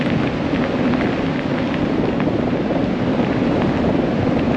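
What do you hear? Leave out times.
Bicycle towing a Croozer trailer rolling along a path: a steady rushing noise of tyres and wind, with many small scattered ticks and clicks.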